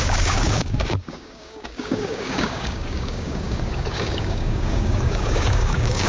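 Wind rushing over the microphone and water splashing as a hooked tarpon thrashes at the surface beside the boat. About half a second in, the noise drops away sharply and goes quiet and muffled for a moment, then builds back up.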